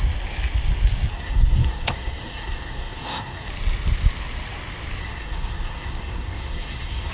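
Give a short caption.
Wind buffeting the microphone: a low rumble that swells and fades in gusts, with a few sharp clicks.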